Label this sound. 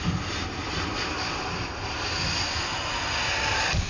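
hand plane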